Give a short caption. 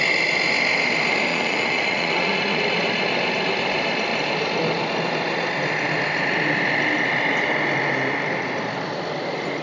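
Radio-controlled scale model trucks running: electric drive and gear whine with simulated truck-engine noise.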